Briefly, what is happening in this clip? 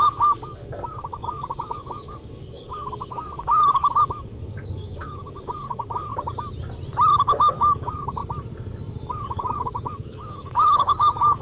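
Zebra doves (perkutut) cooing.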